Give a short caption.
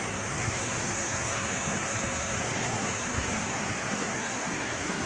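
Steady rushing of a swollen, silt-laden mountain river in spate, the Alaknanda at Badrinath.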